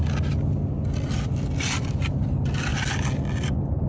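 A hand digging tool scraping into compact sand in short strokes, about four in quick succession, over a steady low hum.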